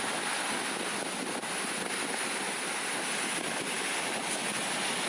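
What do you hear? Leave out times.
Heavy storm surf breaking and foaming over a rocky shore, with strong wind rushing over the microphone: a loud, steady wash of noise.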